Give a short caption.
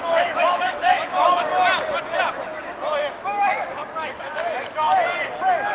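Rugby players shouting and calling to each other during play, several voices overlapping.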